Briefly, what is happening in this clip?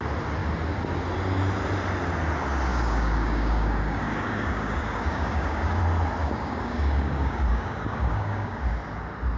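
Street traffic: a motor vehicle's engine running with a low rumble that swells and fades, over steady road noise.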